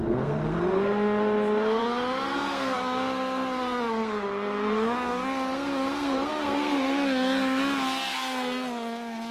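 Engine of a home-built 500 kg free-class garden-pulling tractor running flat out under load as it tows the weight-transfer sled down the track, its pitch wavering up and down as the load and wheel grip change.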